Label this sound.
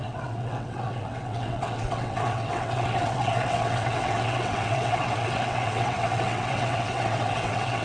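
applause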